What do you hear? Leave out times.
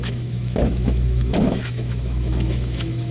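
Truck front grille panel being shut and pressed against its freshly oiled latch.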